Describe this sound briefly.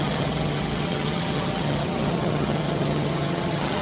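Quadcopter drone's electric motors and propellers whining steadily, several tones at once, their pitch rising and falling several times as the drone changes speed.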